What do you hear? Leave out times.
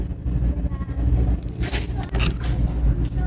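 Low steady rumble of store background noise, with scattered clicks and rustles from plastic-packaged items being handled on a shelf close to the phone's microphone.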